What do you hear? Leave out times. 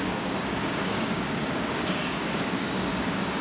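Steady whirring and hum of a shrink-wrapping line running: a corner film sealer and its shrink tunnel with blower and conveyor.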